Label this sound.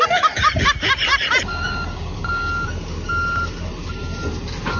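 backup alarm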